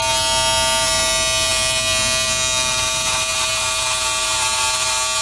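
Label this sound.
electric shaver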